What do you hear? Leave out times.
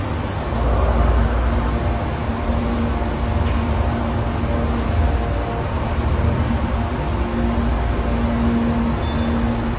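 Roped hydraulic elevator car travelling upward: a steady low rumble.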